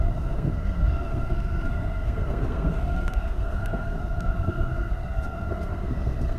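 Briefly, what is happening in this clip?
E231-series electric train running, heard from inside the intermediate cab: a steady rumble of wheels on rail with a whine from the running gear that falls slightly in pitch as the train slows.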